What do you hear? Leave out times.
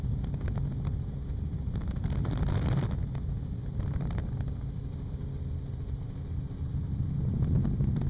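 Helicopter in flight with its doors off: the steady drone of rotor and engine, with wind rushing through the open cabin onto the microphone.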